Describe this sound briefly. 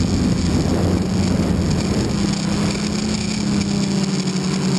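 RC model airplane's motor and propeller heard from a camera mounted on the plane, running at a steady pitch with wind rush over it.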